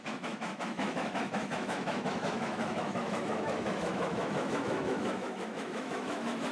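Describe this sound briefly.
BR Ivatt Class 2MT 2-6-0 steam locomotive working a train past at close range.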